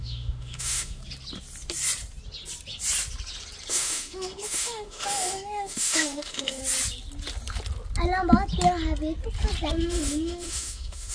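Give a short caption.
Bundled straw broom swishing across a concrete yard in repeated short strokes, with a young child's voice babbling now and then.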